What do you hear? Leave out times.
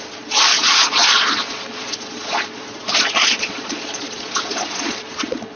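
Plastic bags and packaging being handled: irregular bursts of rustling with short pauses between.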